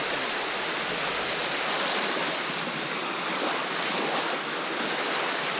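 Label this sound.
waves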